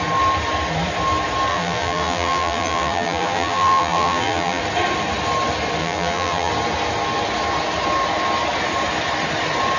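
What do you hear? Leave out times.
Model freight train rolling past on the layout track: a steady rolling rumble from the cars' wheels, with a thin pulsing whine.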